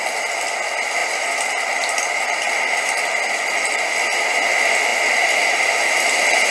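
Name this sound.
rain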